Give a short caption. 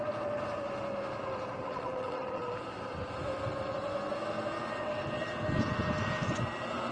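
Sur-Ron electric bike's motor and drivetrain whining while riding.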